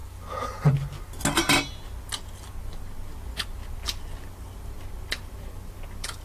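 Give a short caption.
Shell of a large king black tiger prawn crackling and snapping as it is twisted and pulled apart by hand.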